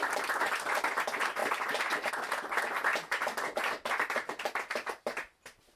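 Small audience applauding, dense clapping that thins to a few last claps and stops near the end.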